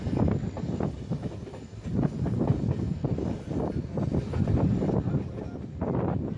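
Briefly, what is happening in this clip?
Passenger train coaches running along the track, wheels clattering unevenly over the rails with a constant rush of wind and rolling noise, heard from an open coach window.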